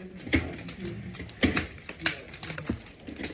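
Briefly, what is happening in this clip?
Ice tools and crampons striking a frozen waterfall: sharp, irregular knocks.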